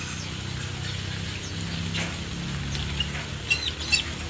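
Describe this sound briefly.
Many small aviary birds chirping and calling in short, sharp notes that drop steeply in pitch.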